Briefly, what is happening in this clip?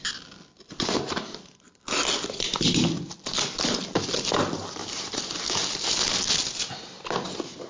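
Plastic shrink wrap being torn and peeled off a trading-card box, crinkling and crackling.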